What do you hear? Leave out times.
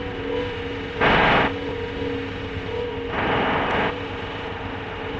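Steady hiss and hum with no speech.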